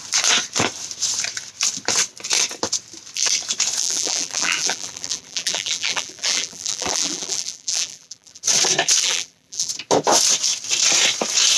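Clear plastic shrink-wrap crinkling and tearing in irregular crackly bursts as it is peeled off a cardboard box.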